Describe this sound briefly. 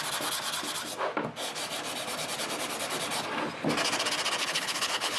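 Hand sanding an oak mallet head with a sanding block: sandpaper rasping back and forth over the wood in steady strokes, with a few short pauses.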